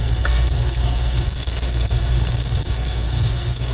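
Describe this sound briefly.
Tiny egg-dipped meat-and-vegetable skewers sizzling as they fry on a miniature metal griddle.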